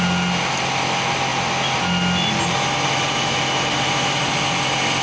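Motorized head of a WDS-720 BGA rework station moving. Its drive motor hums for about half a second at the start and again briefly about two seconds in, over a steady machine hum.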